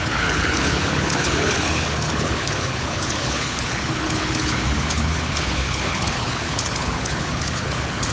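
Metal picks clicking and scraping against a takoyaki griddle as the balls are turned, in many short irregular ticks, over a steady low background rumble.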